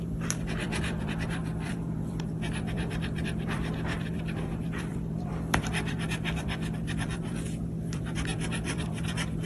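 Scratch-off lottery ticket being scraped with a handheld scratcher tool: runs of quick scraping strokes with short pauses between spots, and a sharp click about five and a half seconds in. A steady low hum runs underneath.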